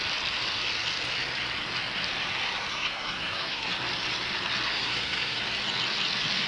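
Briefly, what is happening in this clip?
HO-scale model train rolling along its track, a steady high-pitched rush of wheels on rails that grows a little louder.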